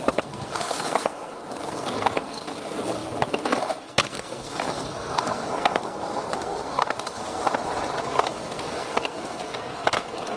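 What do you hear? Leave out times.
Skateboard wheels rolling over rough concrete, broken again and again by sharp clacks of the board's tail popping and the board landing and slapping the ground.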